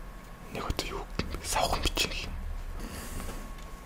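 Soft whispering close to the microphone, in a few short breathy phrases, with a couple of faint clicks about a second in.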